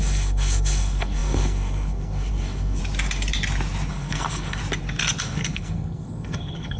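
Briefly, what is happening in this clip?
Cardboard perfume boxes and a glass bottle handled with gloved hands.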